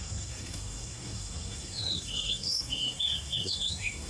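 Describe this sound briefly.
Oriental magpie-robin singing.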